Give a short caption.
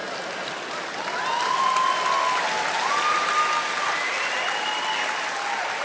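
Live audience applauding after a punchline.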